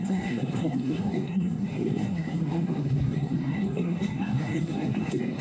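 Steady low rumble of a jet airliner's cabin on final approach, with the engines and the air over the extended flaps, and a few faint ticks of trim rattling.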